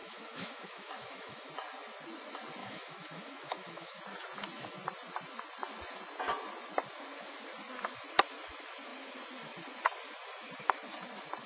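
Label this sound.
insects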